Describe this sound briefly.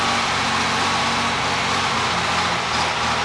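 Built 1000 hp 12-valve Cummins inline-six diesel running on its first start, idling loudly with its speed shifting slightly now and then.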